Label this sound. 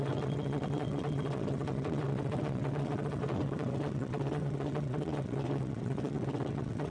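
motorcycle engine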